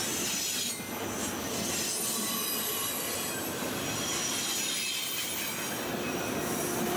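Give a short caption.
Double-stack intermodal container train rolling past at close range: a steady rumble and clatter of steel wheels on rail, laced with high-pitched wheel squeal.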